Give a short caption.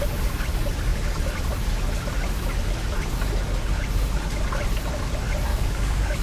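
Small mountain stream trickling and gurgling over rocks: a steady wash of running water with many small scattered splashes and plops.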